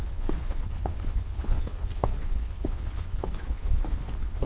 unfortuntely still not visible onthis google map, the laké has changed a lot. the water is now much higher and there is a promenade around the whole lake including several plattforms for boats. here I am walking on one of it coming from the stone floored lake side path.
soundmap d - social ambiences and topographic field recordings